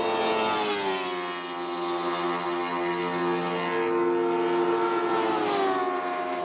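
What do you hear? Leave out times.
Motorcycle-engined single-seater race cars running at high revs, a dense high-pitched engine note.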